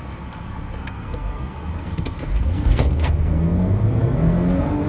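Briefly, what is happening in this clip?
Car engine idling.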